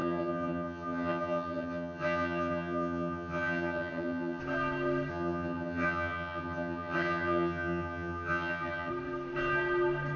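Church bells ringing in a steady peal, a fresh strike about every second and a quarter, with low ringing tones sustaining between the strikes.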